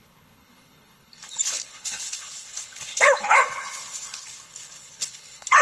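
Mountain feist barking, two quick barks and then one more a couple of seconds later, treeing a squirrel. Rustling and crackling through leafy undergrowth starts just over a second in and carries on under the barks.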